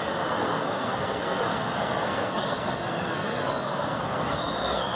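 Steady rushing roar of a formation of military jets flying overhead, blended with breaking surf. About halfway through, a thin high engine whine drifts slightly down in pitch twice.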